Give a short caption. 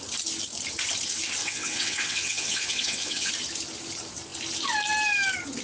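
Handheld shower head spraying steadily into a tub of soapy water while a cat is rinsed, with splashing.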